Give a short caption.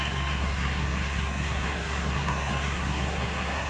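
JCB JS81 tracked excavator's diesel engine running steadily under hydraulic load.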